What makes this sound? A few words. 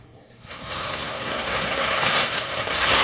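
broom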